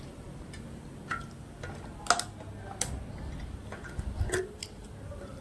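Key turning in the locking chrome fuel cap of a Royal Enfield Classic 350 tank, giving a few light metallic clicks, the sharpest about halfway through.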